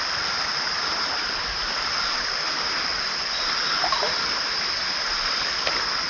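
Steady, quiet rush of flowing creek water, with a constant high-pitched hum above it.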